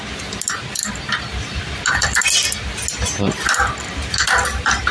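Irregular metallic clinks and jangles of a removed 8-speed bicycle freewheel's steel cogs being handled, the parts knocking against one another and against tools.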